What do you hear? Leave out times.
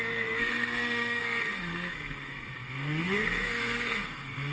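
Two-stroke snow machine engine being ridden hard through deep snow.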